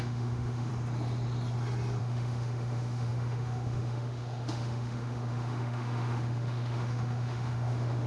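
Garage door opener motor running steadily as it raises a steel roll-up door, with a constant low hum. Two faint ticks come along the way, and the sound grows a little louder near the end.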